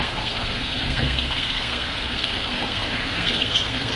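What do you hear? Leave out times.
Outdoor ambience: a steady rushing background noise with a few faint, short bird chirps scattered through it.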